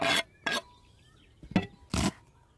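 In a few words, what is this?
knife chopping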